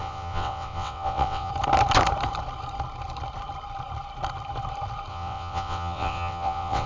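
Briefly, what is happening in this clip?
Mountain bike descending a rocky trail, heard from a camera that rides along with it: steady rattling and rumbling with many sharp knocks as the bike runs over stones, and a steady whine throughout.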